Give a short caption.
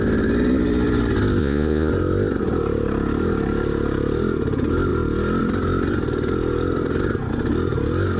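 Dirt bike engine running while riding a trail, its pitch rising and falling continually with the throttle.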